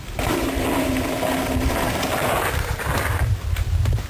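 Downhill mountain bike rolling in and off a large drop: tyre rolling noise with a steady buzz for a couple of seconds, then sharp knocks as it touches down and rolls out, with low wind rumble on the microphone.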